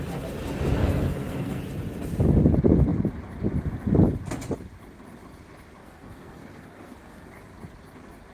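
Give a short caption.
A first-generation diesel multiple unit heard from on board while running, with a steady low rumble of engine and wheels on rail.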